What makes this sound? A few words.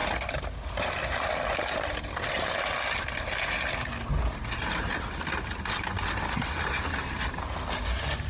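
paper wrapper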